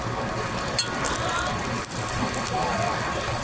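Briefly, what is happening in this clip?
Food-stall cooking sounds: sharp clinks and knocks of utensils and cookware over a steady background hiss.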